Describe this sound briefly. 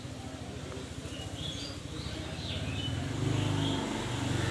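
Small birds chirping in the background.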